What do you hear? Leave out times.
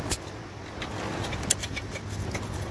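A steady low machine hum, with scattered clicks and rattles from wiring connectors being handled behind a car's dashboard.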